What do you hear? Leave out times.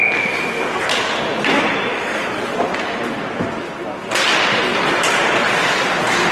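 Ice hockey rink sounds.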